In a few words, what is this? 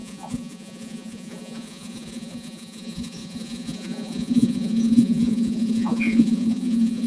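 electrical hum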